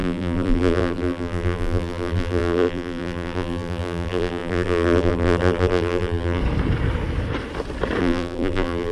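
Mountain bike riding fast down a dirt and loose-stone trail: tyres rolling and crunching over the ground with wind rush on the microphone and the bike rattling over bumps. Sharp clicks and knocks from stones and the rough surface come more often near the end.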